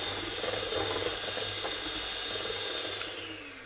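Bluesky electric hand mixer running, its wire beaters whipping chilled whipping cream in a stainless steel bowl until it thickens to soft peaks. Near the end the motor's pitch falls as it slows down.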